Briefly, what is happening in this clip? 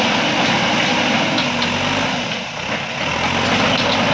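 JCB backhoe loader's diesel engine working under load as the front bucket pushes into a pile of stones, its note rising and falling several times as the operator revs it up and eases off.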